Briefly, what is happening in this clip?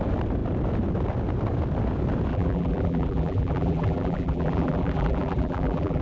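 Steady low wind rumble buffeting an action camera's microphone mounted on the bonnet of a moving car, with the car's driving and road noise underneath.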